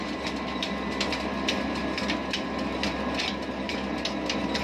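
Flour mill running under the drive of an old diesel engine through a flat belt, pulleys and line shaft: a steady mechanical clatter with sharp clicks about twice a second.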